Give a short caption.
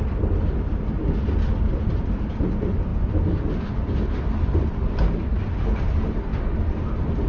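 Running noise of a 1993 Mitsubishi 1000 Series suspended monorail car under way: a steady, dense low rumble from the rubber-tyred bogies travelling inside the overhead track beam, with a faint steady hum and scattered light clicks and knocks.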